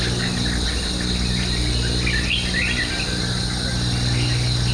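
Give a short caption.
Rural outdoor ambience: a steady insect drone over a low hum, with small birds chirping now and then.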